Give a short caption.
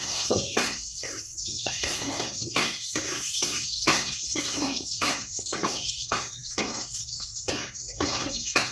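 Onion and garlic sizzling in hot oil in a wok, with a metal spatula scraping and knocking against the wok in repeated strokes as they are stir-fried.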